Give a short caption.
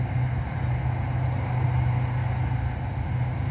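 Running noise inside the cabin of an SRT Red Line electric commuter train travelling at speed on the elevated track: a constant low hum over a steady rushing noise.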